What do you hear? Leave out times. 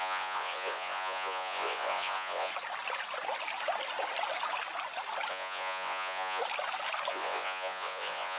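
Babbling brook: running water splashing and trickling steadily, light and without any deep rumble.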